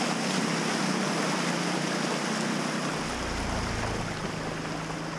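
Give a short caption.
Jeep Cherokee Trailhawk SUV engines running as they crawl through a flooded, muddy trail rut.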